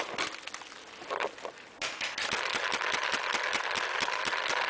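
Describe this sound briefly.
Paintball markers firing in rapid volleys, a fast rattle of sharp pops.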